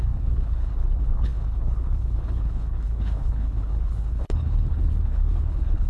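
Steady low road rumble of a car travelling at highway speed, picked up by a dashcam inside the cabin, with a brief dropout about two-thirds of the way through.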